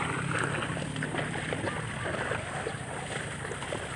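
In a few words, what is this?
footsteps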